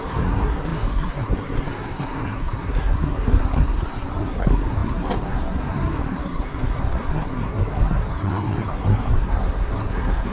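Steady low road rumble of tyres and engine, heard inside the cabin of a moving Honda car.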